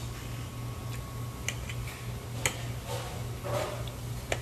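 A metal fork clicking against a plate about four times while salad is eaten, over a steady low hum.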